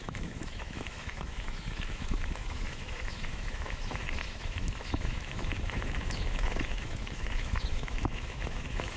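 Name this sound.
bicycle on gravel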